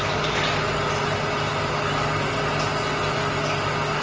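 Steady mechanical hum with a faint constant tone in it, from machinery running in the treatment room.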